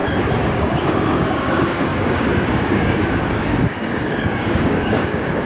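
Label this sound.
passenger train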